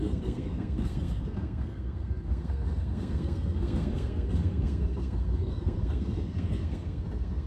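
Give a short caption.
Freight cars (centerbeam flatcars, tank cars and covered hoppers) rolling past close by: a steady rumble of steel wheels on rail with repeated clickety-clack as the wheels pass over the track.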